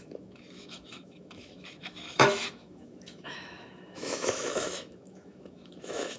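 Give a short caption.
Instant ramen noodles being eaten close to the microphone.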